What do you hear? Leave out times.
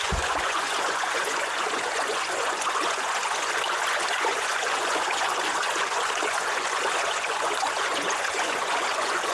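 A shallow stream running steadily over stones beneath a shelf of ice: a soft, even rush of flowing water.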